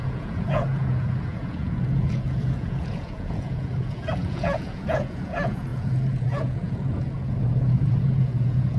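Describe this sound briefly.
A boat engine runs with a steady low drone. Short barks come over it in runs of three to five.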